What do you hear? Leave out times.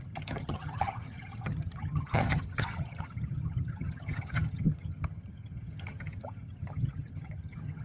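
Wet fishing net being hauled hand over hand into a small wooden outrigger boat: irregular rustling, clicks and low knocks of net and hands against the hull and a plastic crate.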